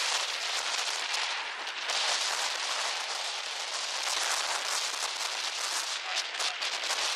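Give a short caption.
Rain pattering hard on surfaces near the microphone: a dense hiss full of fine crackles that swells and eases in gusts.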